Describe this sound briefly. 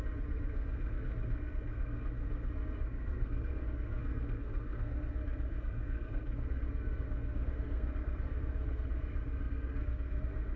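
Harley-Davidson Road King Classic's air-cooled V-twin engine idling steadily while the motorcycle stands in traffic, a low, even rumble with no revving.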